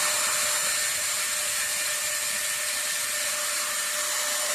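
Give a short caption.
Drill press running and drilling a hole into a truck engine piston: a steady motor whine over cutting noise, its pitch stepping down and back up a few times.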